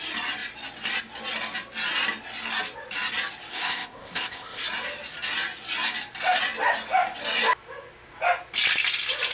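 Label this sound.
frying fish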